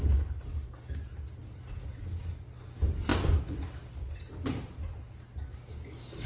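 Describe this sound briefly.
Boxing gloves landing punches on headgear and gloves, with feet thudding on the ring canvas: irregular thuds and slaps, several of them loud.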